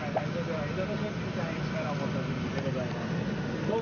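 Steady low rumble of a moving vehicle heard from inside the passenger cabin, with a voice warbling in pitch over it.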